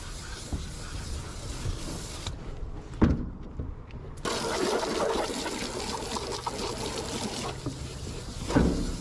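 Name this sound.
water hose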